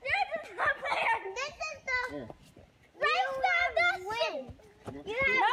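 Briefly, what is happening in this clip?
Children's voices.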